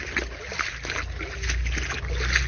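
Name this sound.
wading footsteps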